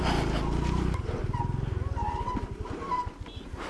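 A TVS Jupiter scooter's 110 cc single-cylinder engine running with the scooter stopped. About a second in it settles to a slow, pulsing idle that gets a little quieter.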